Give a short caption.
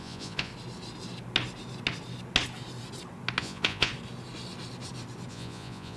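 Chalk writing on a chalkboard.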